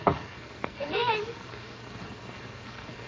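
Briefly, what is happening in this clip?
Knuckles knocking on a hotel-room door.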